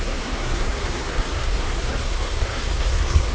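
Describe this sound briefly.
Wind buffeting an outdoor camera microphone: a gusty low rumble that swells and eases over a steady hiss.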